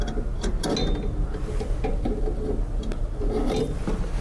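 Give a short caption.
Small scattered clicks and taps of needle-nose pliers gripping and twisting a gas furnace's spark igniter out of its holder on the burner assembly.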